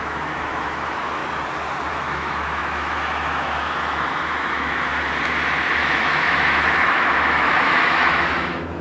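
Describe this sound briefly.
Engines of a Canadair amphibious water-bomber, a rushing drone that grows steadily louder as the aircraft approaches.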